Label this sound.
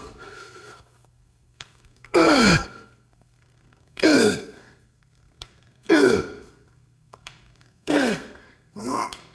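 exhalation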